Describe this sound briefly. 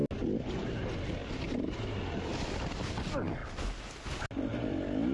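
Enduro dirt bike engine revving up and down with the throttle on a rough trail, picked up by a helmet camera.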